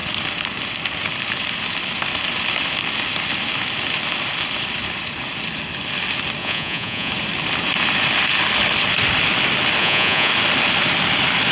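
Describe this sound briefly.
A 2016 New Holland T175 tractor and its tyres burning: a steady hiss of flames with scattered sharp crackles and pops.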